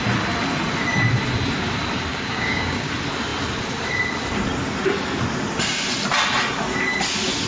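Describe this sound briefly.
Veneer peeling line running.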